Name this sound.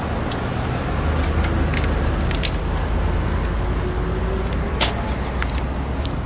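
vehicle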